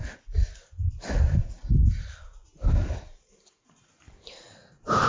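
A woman breathing hard from exertion: a run of short, forceful exhales, a pause of about a second and a half, then one more near the end.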